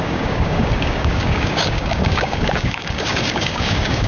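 Water splashing and sloshing as a miniature dachshund plays in it, a run of short splashes from about a second in, with wind rumble on the microphone.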